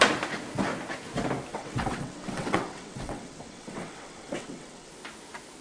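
Footsteps on a hard floor, about six evenly paced steps, then they stop about three and a half seconds in, leaving a steady low hiss.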